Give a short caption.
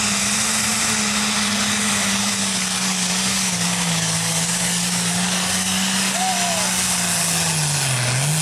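Turbocharged diesel pulling-tractor engine running hard and steady at high revs under full load.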